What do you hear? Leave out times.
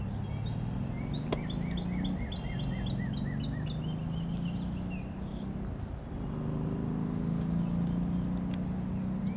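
Low engine hum of passing road traffic, swelling and sliding slowly in pitch, over a steady outdoor background.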